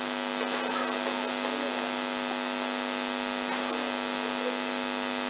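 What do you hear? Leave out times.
Steady electrical mains-type hum from the recording setup, a buzzing tone with many overtones. A few faint, brief sounds rise out of it now and then.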